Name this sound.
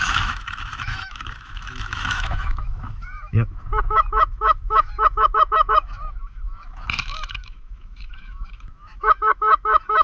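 goose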